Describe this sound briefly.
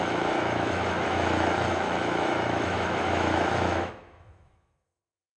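A drum corps brass ensemble with mellophones holding sustained long tones together in an intervallic warm-up. The chord changes pitch a couple of times.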